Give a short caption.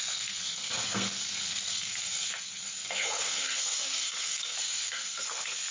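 Chopped onion frying in hot oil with mustard seeds, cumin and curry leaves in an aluminium pressure cooker base: a steady sizzle with scattered small crackles as the pan is stirred.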